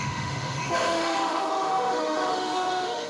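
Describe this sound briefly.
Union Pacific diesel freight locomotives passing with a deep engine rumble.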